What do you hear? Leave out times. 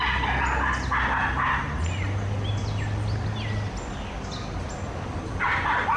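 Parakeets calling in short bursts of harsh, repeated notes.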